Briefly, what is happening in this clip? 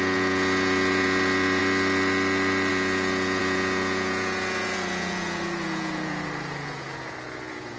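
A GY6 150cc scooter engine running at a steady speed.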